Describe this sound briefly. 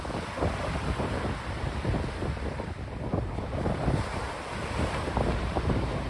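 Strong wind buffeting the microphone in uneven gusts, over the wash of a choppy, whitecapped sea.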